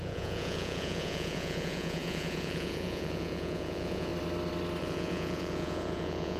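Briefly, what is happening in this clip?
Nova GTS1500 wood chipper's engine running steadily at working speed.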